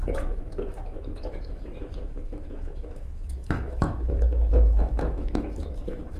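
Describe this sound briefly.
Wet, sticky mouth sounds of eating a thick grey chalk paste: lip smacks and squelches, with a spoon clicking against the plastic bowl now and then.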